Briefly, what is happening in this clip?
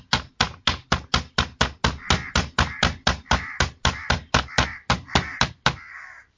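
A wooden spoon beating a raw chicken breast flat on a plastic cutting board.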